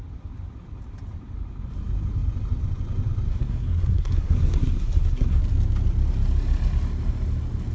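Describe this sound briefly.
Low rumble of a vehicle driving, heard from inside its cabin.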